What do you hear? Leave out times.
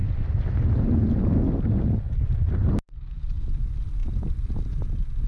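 Wind buffeting the microphone of a camera moving along the road with a bicycle, a loud, steady low rumble.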